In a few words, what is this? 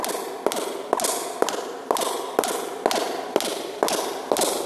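footsteps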